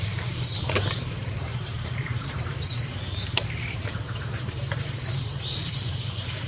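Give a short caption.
A bird calling.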